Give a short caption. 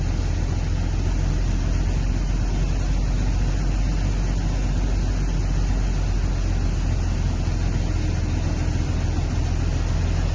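Steady low engine rumble and rushing road-and-water noise inside the cab of a vehicle driving through deep floodwater.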